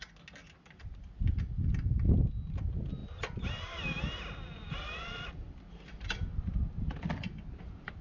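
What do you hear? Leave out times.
Cordless drill/driver running the bolts that fasten a motorized-bike sprocket to a bicycle wheel hub, in a few short runs with a motor whine that rises and falls in pitch. Before it come many light metallic clinks of the sprocket, bolts and tools being handled.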